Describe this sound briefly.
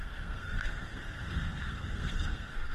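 Water rushing steadily along the hull of an RS100 sailing dinghy under way, with wind buffeting the camera microphone.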